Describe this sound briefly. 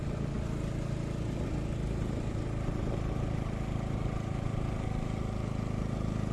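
Motorcycle engine running steadily while riding, with wind and road rumble on the microphone.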